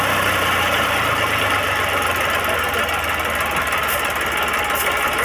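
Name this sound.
tractor engine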